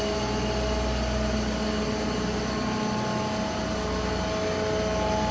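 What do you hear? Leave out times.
Dunham-Bush air-cooled screw heat pumps running, a steady machine hum from their screw compressors and condenser fans with several held tones over a low rumble.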